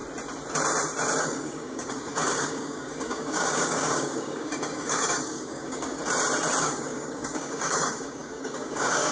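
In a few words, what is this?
freight train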